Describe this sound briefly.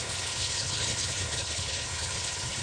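Diced chicken sizzling as it fries in a stainless steel pan.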